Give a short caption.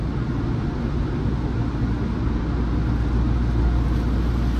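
Peco tunnel car wash heard from inside the car: water spray hissing over the glass and wash brushes working over a low rumble of machinery.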